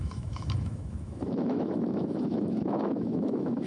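Military helicopters firing a salvo of rockets: a deep rumble with a few sharp cracks. About one and a half seconds in it changes abruptly to a steadier rushing noise.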